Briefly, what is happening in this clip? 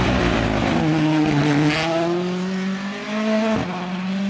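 Rally cars, a Toyota GR Yaris Rally1 among them, driven flat out through corners: engines revving up and dropping again and again with gear shifts and braking, several cars passing one after another.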